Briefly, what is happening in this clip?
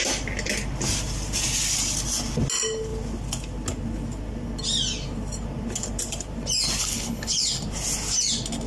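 Light taps and clicks as an egg is cracked into a glass bowl.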